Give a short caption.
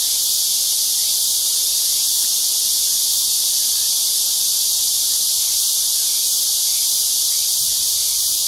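Chorus of many cicadas buzzing in a dense, steady high-pitched drone.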